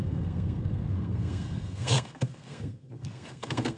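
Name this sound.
car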